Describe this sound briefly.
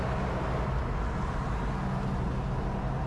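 Hummer H1 cruising at freeway speed with the top down: a steady low engine drone under wind and road noise.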